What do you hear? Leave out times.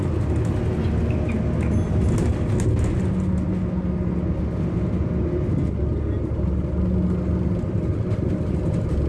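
Inside a London bus on the move: a steady low drone and hum from the drivetrain and road, shifting in pitch now and then as the bus speeds up and slows, with a few short knocks and rattles from the body and fittings.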